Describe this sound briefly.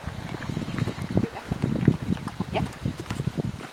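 Horse walking on a dirt paddock, its hoofbeats heard as soft irregular knocks.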